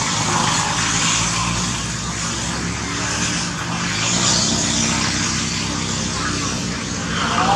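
A motor vehicle engine running with a steady low hum and a broad rushing noise that swells and fades, with a short squeak near the end.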